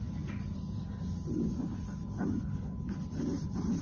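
A damp baby wipe rubbing over coated canvas in a few faint, soft strokes, over a low steady hum.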